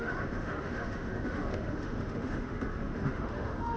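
Crowd chatter: many indistinct voices talking at once over a steady low rumble.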